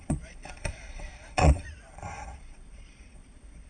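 A few sharp knocks, the loudest a heavier thump about one and a half seconds in, with faint voices in the background.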